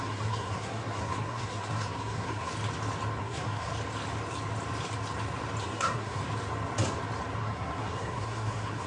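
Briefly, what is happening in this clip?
Steady water noise over a steady hum.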